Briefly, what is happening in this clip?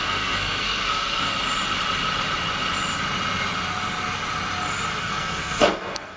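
GWR steam locomotive 4160 starting its train.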